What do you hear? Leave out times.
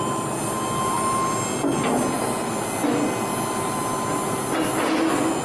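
Steel Leyman truck liftgate being handled: the diamond-plate platform is folded and moved with several loud metal clanks.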